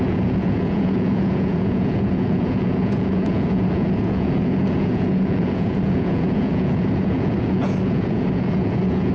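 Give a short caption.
Jet airliner cabin noise at cruise: engines and airflow make a loud, steady drone with a low hum running through it.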